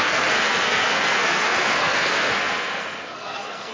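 Football stadium crowd noise reacting to a shot that goes off target: a broad roar that dies down about three seconds in.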